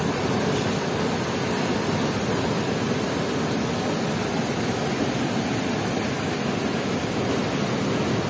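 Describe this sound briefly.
Steady rush of turbulent water pouring through a river weir's gates.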